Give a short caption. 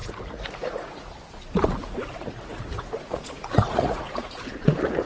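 Kayak paddling: paddle blades dipping and splashing, with water sloshing against a plastic sit-on-top kayak and a few sharp knocks.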